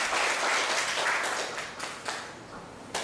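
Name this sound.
audience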